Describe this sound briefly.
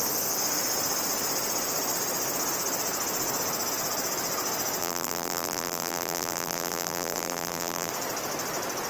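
Steady high-pitched chorus of insects, a rapid pulsing trill that carries on without a break.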